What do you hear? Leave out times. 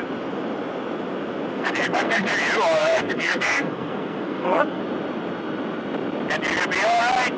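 Steady rush of wind and road noise from a motorcycle riding at highway speed, heard from the rider's camera.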